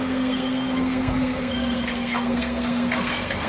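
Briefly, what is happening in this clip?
Iveco tipper truck running its hydraulics to raise the dump body, a steady engine-and-pump whine.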